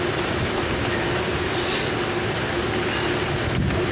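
Steady outdoor background noise with a constant low hum, a brief hiss about halfway through and a soft low thump near the end.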